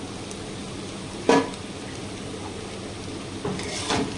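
Cabbage and potato sizzling softly in a metal kadai, with one sharp metallic knock about one and a half seconds in. Near the end a metal spatula starts scraping and stirring through the mixture against the pan.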